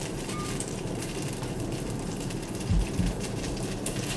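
Brussels sprout leaves frying in browned butter in a black steel pan: a steady sizzle that grows louder about four seconds in. Two soft low bumps come shortly before that.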